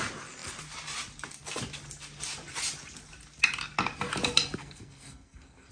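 Scattered light metallic clinks and knocks from gloved hands working on a VR6 engine block mounted on an engine stand, busiest about four seconds in, over a faint steady hum.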